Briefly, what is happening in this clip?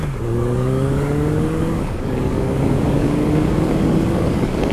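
Honda CB1100's air-cooled inline-four accelerating hard through the gears.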